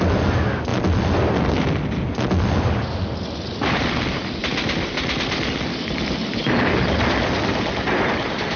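Battle sounds: rapid gunfire and machine-gun fire over a heavy low rumble, starting suddenly just after the start and shifting abruptly about three and a half and six and a half seconds in.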